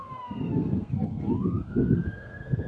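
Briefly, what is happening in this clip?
Wailing siren on the '00' course car, a Maxus T50, that runs the rally stage ahead of the competitors, warning spectators.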